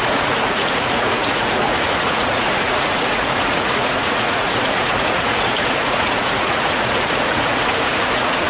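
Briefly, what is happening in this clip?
Steady rain falling onto the water of an outdoor pool, an even hiss of drops.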